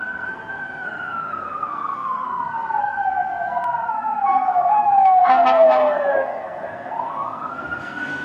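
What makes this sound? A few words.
fire engine siren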